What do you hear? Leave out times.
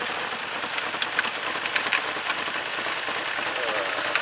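BMW 318's four-cylinder engine running with a steady hiss and many sharp spattering clicks as it spits out milky water-and-oil froth, a sign of pressure built up inside the water-filled engine.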